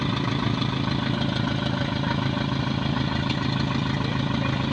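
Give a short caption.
An older SUV's engine idles steadily with a low, even hum.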